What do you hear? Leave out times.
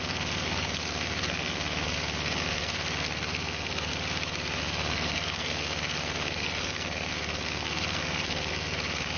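Sawmill running steadily with its blade cutting along a squared log: a constant engine hum under a steady hiss of sawing.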